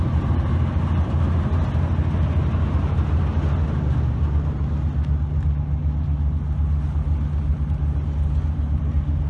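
Diesel engines of FDNY fireboat Marine 1 ('Three Forty Three') running at low speed while the boat manoeuvres in to dock: a steady deep drone with some water wash above it.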